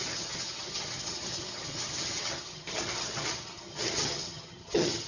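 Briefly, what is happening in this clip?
Handling of a metal wristwatch.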